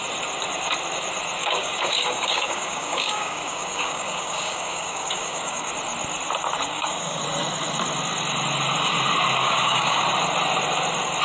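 Scattered light metallic clicks and knocks from hand tools and parts being handled at a car's radiator and core support, with a quick run of clicks partway through. A low hum swells and fades in the later part.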